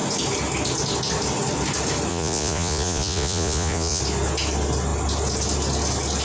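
A whiteboard being wiped clean by hand, a run of irregular rubbing strokes over a steady low hum.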